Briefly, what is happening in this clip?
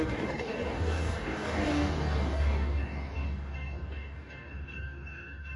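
Railroad crossing bell ringing steadily while a passenger train approaches and passes.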